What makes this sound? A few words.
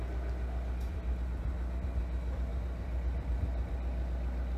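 boat engine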